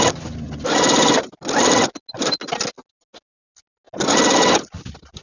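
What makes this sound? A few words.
sewing machine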